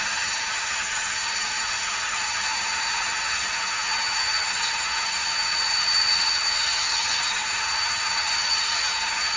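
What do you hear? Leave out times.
Dremel rotary tool running at a steady high-pitched whine, with a small grinding stone grinding a fountain-pen nib held against it to shape the tip.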